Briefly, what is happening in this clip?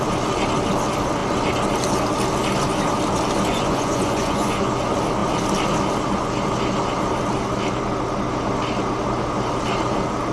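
Metal lathe running steadily with a radius tool cutting the groove of a hardened 4140 steel sheave under hand feed. The steady hum of the motor and gearing carries a light, irregular ticking of chips coming off the cut.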